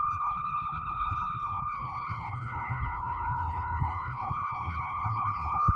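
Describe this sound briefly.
Several fire engine sirens sounding together.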